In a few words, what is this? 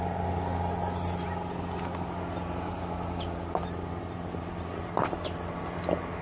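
knocks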